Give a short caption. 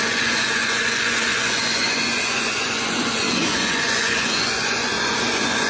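Heat gun running steadily, its fan blowing hot air with a constant hum, to dry wet, freshly scrubbed dashboard plastic.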